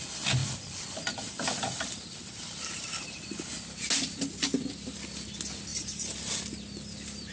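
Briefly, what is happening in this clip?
Young parakeets squeaking: faint scattered chirps and clicks.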